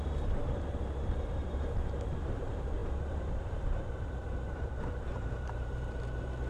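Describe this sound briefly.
Motorcycle riding at a steady speed: engine and wind noise, with a faint whine that slowly rises and falls in pitch.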